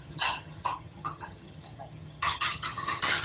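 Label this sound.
dog chewing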